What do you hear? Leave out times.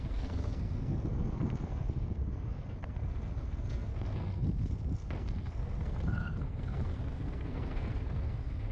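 Wind buffeting the microphone of an action camera on a mountain bike descending a dirt trail, a steady low rumble with the knocks and rattle of the bike over bumps.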